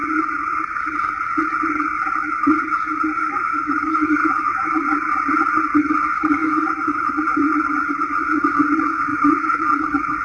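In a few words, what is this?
drone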